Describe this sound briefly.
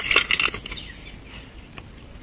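A puppy chewing a food treat.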